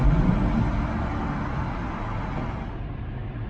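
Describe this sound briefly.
Car engine and road noise heard from inside a moving car.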